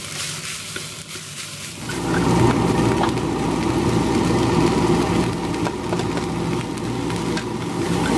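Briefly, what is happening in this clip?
Seaweed stems sizzling in oil in a nonstick frying pan, stirred and tossed with a silicone spatula, later together with sliced onion and carrot.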